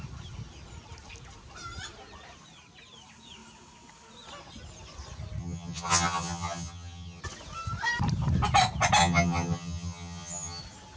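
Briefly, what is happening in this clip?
Young Oryol chickens clucking and calling.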